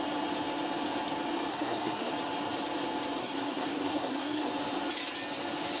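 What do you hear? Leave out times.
YMKJ350 flat die wood pellet mill running steadily under load, pressing sawdust through the die, with freshly formed wood pellets dropping from the discharge chute.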